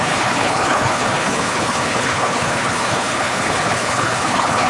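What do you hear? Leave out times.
Steady drone of a river slow boat's engine, with water rushing along the hull.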